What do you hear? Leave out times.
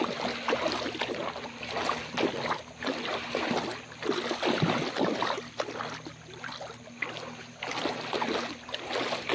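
Rapid, irregular splashing and sloshing of feet and an orangutan wading quickly through shallow floodwater.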